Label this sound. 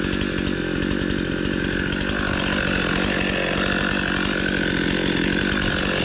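chainsaw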